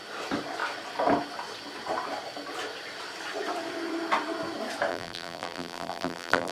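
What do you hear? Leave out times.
Bathroom tap running into a sink, with irregular splashes as hands scrub in the water and bring it up to the face.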